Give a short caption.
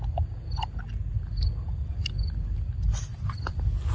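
Young macaque chewing and biting soft papaya.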